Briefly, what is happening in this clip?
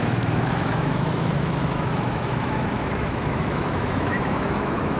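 Steady street traffic noise, with indistinct voices of people nearby.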